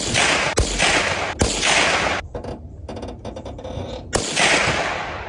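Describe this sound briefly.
Seven gunshots.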